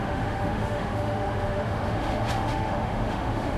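Interior running sound of a JR East 205 series 5000-subseries motor car: wheels rumbling on the rail under a steady whine from the Toyo IGBT-VVVF inverter and traction motors. A short cluster of clicks comes a little past halfway.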